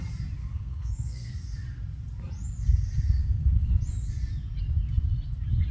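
Outdoor ambience: a steady low rumbling noise with a few short, high chirping calls about a second and a half apart.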